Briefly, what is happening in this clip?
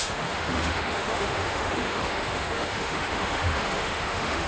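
A steady, even hiss like rain.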